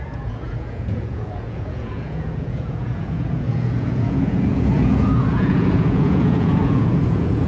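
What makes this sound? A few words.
roller coaster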